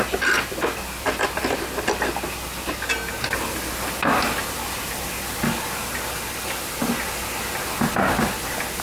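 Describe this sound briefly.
Pendulum wall clock being wound with its crank key.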